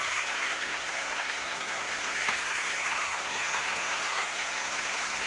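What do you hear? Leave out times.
Slices of seasoned tofu frying in a pan of hot oil: a dense, crackling sizzle.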